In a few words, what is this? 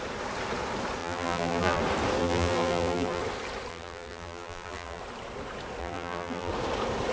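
waves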